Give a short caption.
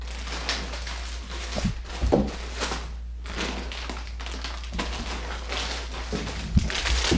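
Intermittent rustling and crinkling with a few soft knocks.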